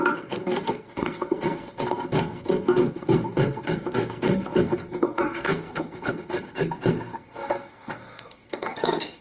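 Wood chisel paring along the edge of a wooden board to round it over, in a quick run of short scraping strokes. The strokes thin out about seven and a half seconds in, and a few more come near the end.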